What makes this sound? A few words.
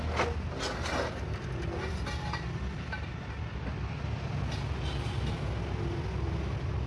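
metal parts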